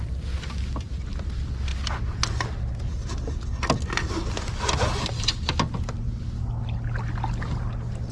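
Scattered clicks and knocks of gear being handled in a plastic fishing kayak as a fish-measuring board is stowed and a rod picked up, over a steady low hum.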